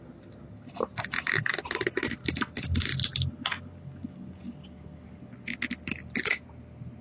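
Fingers working the cap and seal off a tube of post-shave cream: a run of rapid, scratchy plastic clicks and scrapes, then a shorter burst of them about five and a half seconds in.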